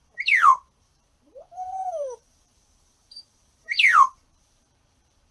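African grey parrot whistling: two sharp whistles that slide steeply downward, about three and a half seconds apart, with a lower, rounded hoot between them that rises and then falls.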